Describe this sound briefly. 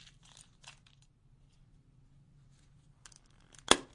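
Crumbly white powder chunks being crushed and squeezed in the hands: a run of irregular crunches and crumbling.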